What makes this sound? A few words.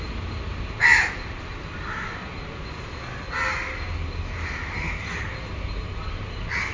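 animal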